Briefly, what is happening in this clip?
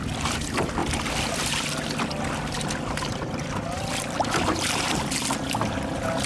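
Water rushing and splashing along the hull of a small sailing kayak under way, with wind buffeting the microphone. Faint steady low humming tones run underneath.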